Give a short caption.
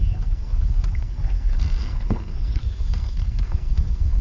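Wind rumbling on the microphone over the sounds of canoe paddling: scattered light splashes and knocks of paddles in the water and against the hull.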